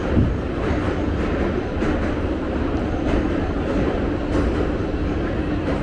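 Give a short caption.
Metro train running at speed, a steady rumble and roar of wheels on rails and running gear.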